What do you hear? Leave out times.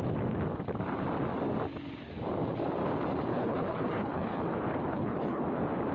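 Wind buffeting the microphone during a motorbike ride.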